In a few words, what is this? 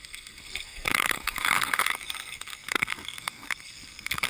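water splash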